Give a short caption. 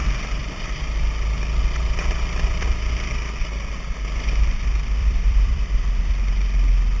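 Ride on a dirt bike along a dirt trail: wind buffeting the microphone in a heavy rumble, over the motorcycle's engine running.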